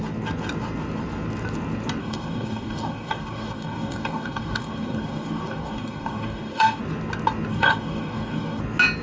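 Silicone pastry brush spreading butter inside a metal loaf pan: light clicks and scrapes of brush and fingers on the pan, then four sharper knocks against the metal in the last third, each with a short ring.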